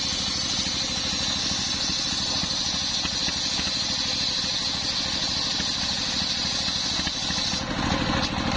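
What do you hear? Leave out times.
Large circular saw blade driven by a stationary engine ripping through coconut-palm wood.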